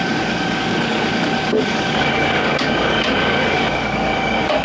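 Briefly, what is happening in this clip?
LS compact tractor's diesel engine idling steadily.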